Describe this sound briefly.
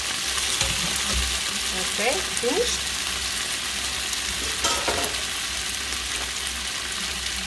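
Freshly boiled pasta sizzling in a hot frying pan of artichokes, a steady high hiss that starts as the pasta goes in. It is being stirred, with occasional knocks of the utensil against the pan.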